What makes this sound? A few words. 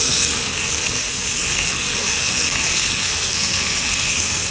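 frying steak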